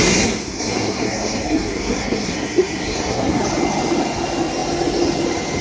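Steady rushing hiss and rumble of compressed-air spray-painting equipment in a paint booth, with a brief louder burst of hiss at the very start.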